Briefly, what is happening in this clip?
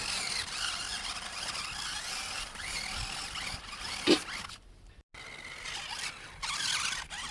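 Small electric motors and gears of a toy RC rock crawler whining in on-and-off bursts as it is driven through shallow water, with splashing.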